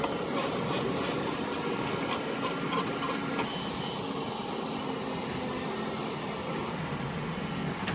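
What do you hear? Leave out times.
Long-reach crawler excavator's diesel engine running steadily while the machine digs mud.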